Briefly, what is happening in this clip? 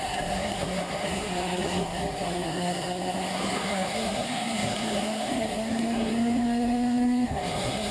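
Racing pickup truck's engine heard from inside the cab at full race pace. Its pitch climbs under throttle and drops back several times as the driver shifts and lifts for corners.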